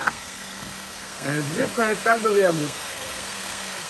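A voice speaking briefly in the middle, over a steady low hum and the soft, steady hiss of a wok of guinea fowl pieces cooking on the fire.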